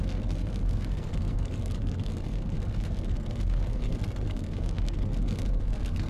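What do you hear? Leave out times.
Steady road noise inside a moving car: a low rumble from the engine and tyres, with tyre hiss on wet pavement.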